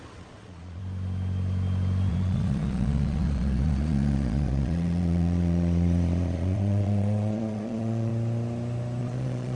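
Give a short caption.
VW Lupo's 1.8T 20-valve turbocharged four-cylinder engine, with a decat pipe and full exhaust system, on a rolling-road dyno pull.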